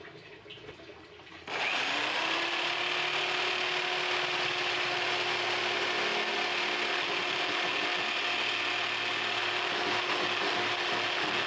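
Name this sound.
electric drill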